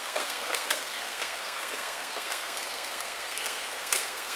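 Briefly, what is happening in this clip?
Steady rain hitting a window pane: an even hiss with many separate drop hits, close and sharp, at irregular moments.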